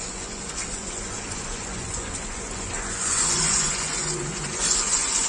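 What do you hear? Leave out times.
Chicken curry in thick gravy stirred with a metal spatula in a kadhai, giving wet sloshing and scraping in several louder bursts over a steady simmer.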